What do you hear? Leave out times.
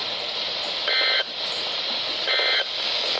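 Midland NOAA weather radio hissing with receiver static.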